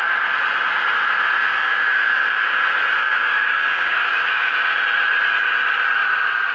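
Model freight train running: the Mehano Vossloh G2000 diesel locomotive's onboard sound module plays its engine sound through a small speaker, mixed with the wagons' wheels rolling on the track, a steady hissing rush that eases slightly near the end.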